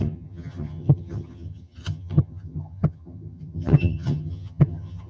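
Sharp, dull knocks on a boat's deck, about six at irregular intervals roughly a second apart, as a fish is handled and pulled from a gillnet, with soft rustling of the net in between.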